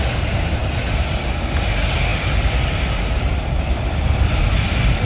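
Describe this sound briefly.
Diesel locomotives of a freight train hauling hopper wagons across a viaduct.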